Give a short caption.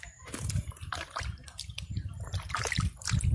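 Hands digging and squeezing through thick wet pond mud.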